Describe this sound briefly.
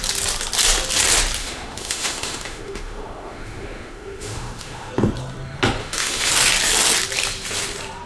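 Thick 2016 Panini Black Gold football cards being handled and flipped through by hand, rustling in a few short bursts.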